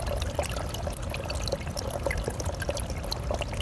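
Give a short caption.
Small forest stream trickling shallowly over wet fallen leaves and mud, a steady trickle dotted with many tiny drips and splashes.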